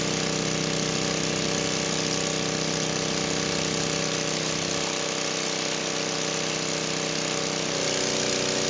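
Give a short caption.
Small gasoline engine of a fire skid unit running its water pump steadily, its note shifting several times as the load changes.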